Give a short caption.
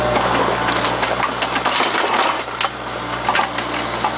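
Bobcat mini excavator's diesel engine running, heard from inside the cab, with frequent clanks and rattles as the operator works the joystick.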